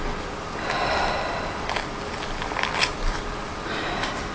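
Parchment paper rustling and crinkling as it is peeled back from around a cheesecake, with a few light clicks of handling.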